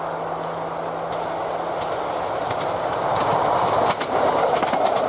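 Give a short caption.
ScotRail diesel multiple unit train approaching and passing close by.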